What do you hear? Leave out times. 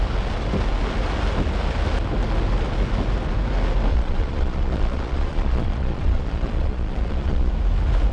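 Heavy rain pelting a moving car, heard from inside the cabin as a loud, steady wash of noise over a constant low rumble.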